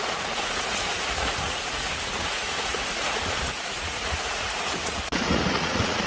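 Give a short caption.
Heavy summer downpour, rain hissing steadily on leaves, paving and puddles. Its level shifts abruptly several times.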